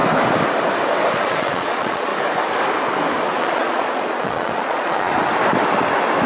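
Small waves breaking and washing up a sandy beach: a steady rush of surf. Wind buffets the microphone now and then, mostly in the last second or so.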